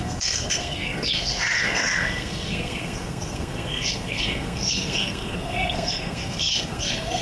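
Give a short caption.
Birds chirping faintly, a scatter of short high calls.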